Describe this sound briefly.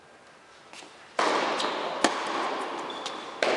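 Tennis ball struck by rackets and bouncing on an indoor hard court during a rally, the hits echoing in a large hall over a steady hiss of room noise.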